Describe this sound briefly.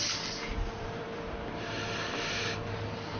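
Cordless nail gun driving nails into wooden blocks against a walnut slab.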